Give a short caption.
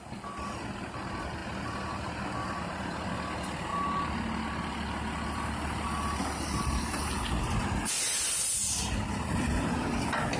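Diesel McNeilus front-loader garbage truck working a container.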